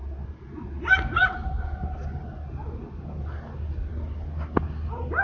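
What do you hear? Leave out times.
A dog barking.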